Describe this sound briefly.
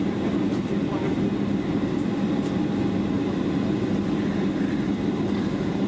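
Steady cabin drone of a Boeing 737-800 in flight, heard from a passenger seat: engine and airflow noise from its CFM56-7B turbofans, with a steady low hum running through it.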